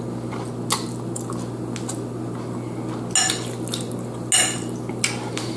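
Close-up eating sounds of a person eating spaghetti with meat sauce: quiet chewing broken by a few short, sharp mouth and fork noises, the two loudest about three and a half and four and a half seconds in.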